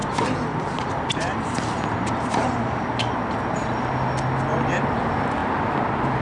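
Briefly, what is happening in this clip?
Tennis balls being struck by a racket and bouncing on a hard court.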